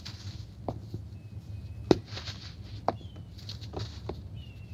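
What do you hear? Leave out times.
Hands crushing and crumbling dry, crispy powder blocks in a plastic basin: irregular soft crunches and crackles at an uneven pace, a handful of them louder, over a faint steady low hum.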